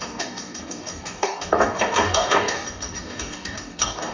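Eggs being beaten in a bowl: a utensil clicks against the side of the bowl in a fast, even rhythm of several strokes a second.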